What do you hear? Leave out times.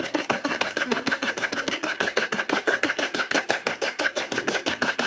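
Hand wire whisk beating eggs and sugar in a mixing bowl.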